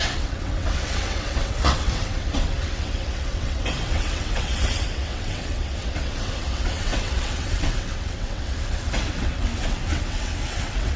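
Freight train of open wagons rolling past: a steady low rumble with occasional sharp clacks as the wheels cross rail joints.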